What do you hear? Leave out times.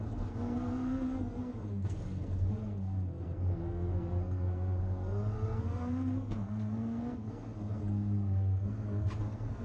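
Rally car engine heard from inside the cockpit, driven hard on a stage: the revs climb and drop again and again through gear changes and braking, with a few deeper dips where the car slows for corners.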